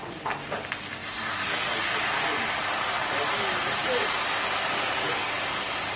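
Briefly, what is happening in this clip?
Sukiyaki pan sizzling as the soy-sauce-based sauce goes into the hot pan.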